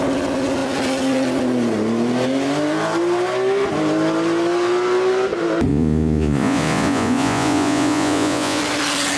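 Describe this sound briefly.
Porsche 991.2 GT3 Cup's 4.0-litre naturally aspirated flat-six racing engine revving hard. Its pitch climbs and drops over and over as the car accelerates and shifts gear.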